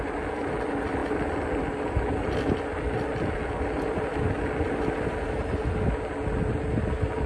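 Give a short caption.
Electric scooters riding along an asphalt road: a steady motor hum over the rumble of small wheels on tarmac, with wind noise.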